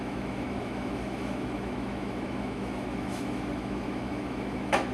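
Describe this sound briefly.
Steady low hum of a room appliance, with a few scattered light clicks and taps of utensils.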